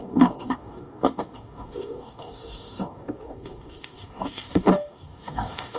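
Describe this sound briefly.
Hands fitting the plastic fuel tank onto a Briggs & Stratton lawn mower engine: scattered clicks, knocks and rustling of plastic parts.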